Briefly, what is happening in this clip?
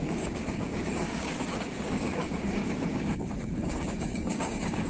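Moving train heard from an open carriage window: a steady rumble of the train running on the track, mixed with wind buffeting the microphone.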